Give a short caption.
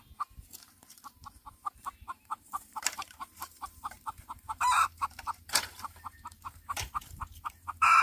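Dry branches knocked and snapped as firewood is handled and stacked.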